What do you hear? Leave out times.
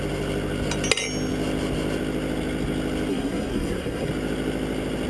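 Massey Ferguson 202 Workbull backhoe tractor's engine running steadily at idle.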